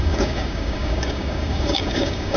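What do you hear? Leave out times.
A pencil drawing faint scratchy lines on paper along a steel ruler.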